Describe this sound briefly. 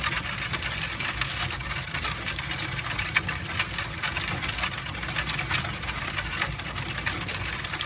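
Mule-drawn wagon rolling up a gravel road: a steady rumble and crunch of the wheels on gravel, with the harness trace chains rattling.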